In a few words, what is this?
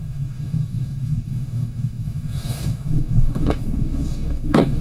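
drone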